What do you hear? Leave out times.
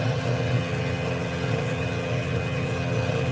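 Honda GX50 50cc four-stroke air-cooled outboard engine running steadily at high throttle, not yet wide open, with an even, unchanging pitch.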